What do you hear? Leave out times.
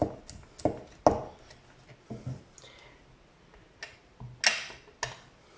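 Scattered light taps and clicks of a clear acrylic stamp block being pressed, lifted and set down on paper over a cutting mat, along with a plastic ink pad being handled.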